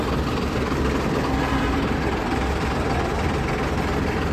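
Street traffic: a steady low engine rumble with an even background hiss and no distinct events.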